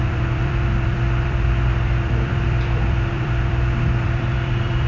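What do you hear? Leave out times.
Steady low electrical hum under a constant hiss.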